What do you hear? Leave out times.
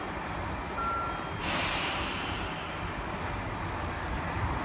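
Tarumi Railway Haimo 330-700 diesel railcar pulling away.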